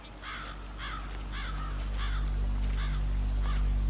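A crow cawing repeatedly, about two caws a second, over a low steady drone that grows louder.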